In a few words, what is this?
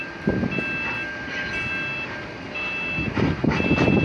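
level crossing bell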